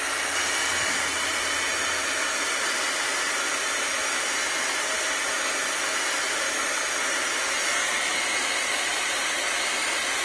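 Hand-held hot-air blower running steadily, switched on right at the start.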